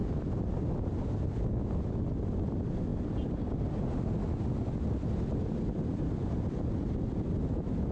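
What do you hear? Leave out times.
Steady low rumble of wind buffeting the microphone of a moving car, mixed with road noise.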